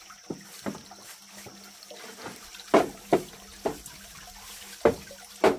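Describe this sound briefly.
Water splashing and sloshing, as when hands work in a basin of water.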